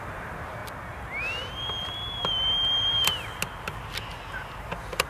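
Fireworks display heard at a distance: a few sharp short pops over an even background hiss, with one high whistle that rises about a second in, holds for about two seconds and then drops away.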